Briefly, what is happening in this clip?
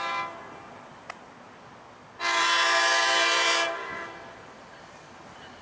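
An approaching train's locomotive horn sounding two blasts, each a chord of several tones.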